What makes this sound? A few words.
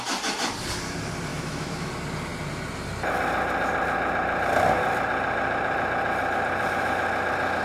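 car engine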